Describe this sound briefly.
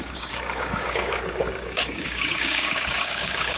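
Volkswagen 1.9 TDI four-cylinder turbodiesel idling steadily.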